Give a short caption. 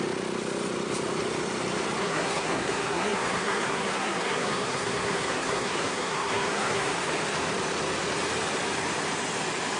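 Steady roadside traffic noise.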